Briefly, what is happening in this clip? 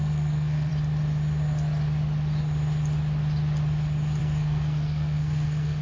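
Diesel locomotive engine running with a loud, steady low drone that holds one pitch throughout.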